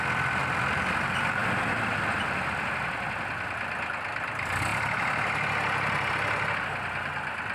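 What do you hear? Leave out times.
Massey Ferguson 1035 DI tractor's three-cylinder diesel engine running at low speed.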